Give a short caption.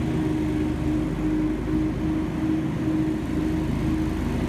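Hurricane X3 stand-on leaf blower running steadily at work, its engine and fan making a loud, constant drone as it blasts a pile of leaves.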